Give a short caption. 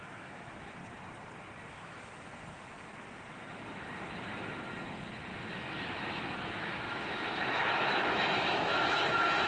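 Airbus A320 jet airliner on final approach flying low overhead.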